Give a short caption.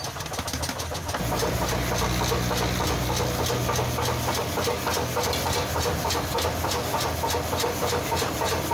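Power forging hammer and its electric motor running: a steady machine drone with a fast, continuous clatter of knocks.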